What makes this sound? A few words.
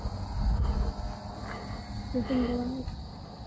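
ambience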